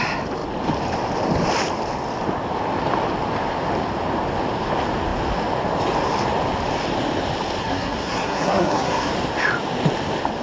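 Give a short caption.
Ocean surf washing and breaking around the legs of someone wading, with wind buffeting the microphone.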